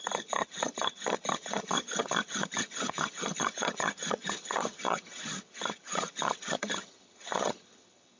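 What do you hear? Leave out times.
Bow drill: a willow spindle driven by a sawing bow grinds and squeaks in the hearth board.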